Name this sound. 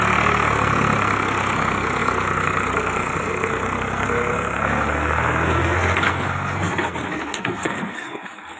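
tractor engine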